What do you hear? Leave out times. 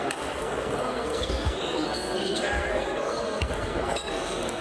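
Table tennis balls clicking irregularly off bats and tables from several tables at once, over a steady murmur of voices in a large, echoing sports hall.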